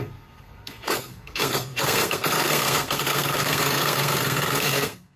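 Cordless DeWalt drill/driver driving a long wood screw at an angle through joist blocking: a few short trigger bursts, then a steady run of about three seconds that stops sharply, and another short burst at the very end.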